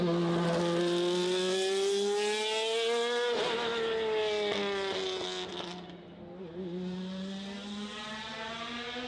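1999 BMW V12 LMR Le Mans prototype's V12 engine running hard, its pitch climbing steadily for about four seconds. The note then breaks and falls as the car passes and pulls away, grows quieter, and climbs again near the end.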